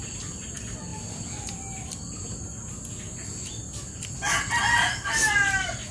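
A rooster crows once, starting about four seconds in and ending on a falling note, over a steady high drone of insects.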